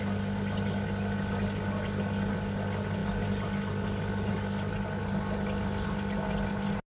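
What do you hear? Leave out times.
Aquarium running: a steady hum from the tank's air pump, with water bubbling and trickling from the air stone.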